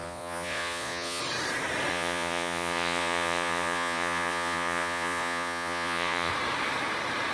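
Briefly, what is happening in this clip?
Dyson Cinetic Big Ball upright vacuum running with its hose and tool in use.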